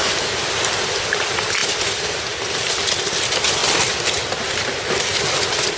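Knife cutting and hands working deer meat out of a carcass: soft scattered clicks, ticks and rustles over a steady hiss, with one sharper click about one and a half seconds in.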